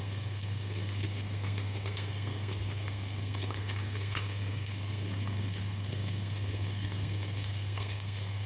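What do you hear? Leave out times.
Two guinea pigs chewing lettuce.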